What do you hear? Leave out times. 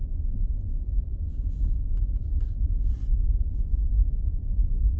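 Car driving, heard from inside the cabin.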